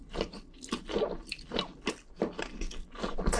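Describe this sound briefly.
Close-miked chewing and wet mouth sounds of a person eating extremely spicy fire noodles, broken by several louder breathy bursts as he breathes through the heat.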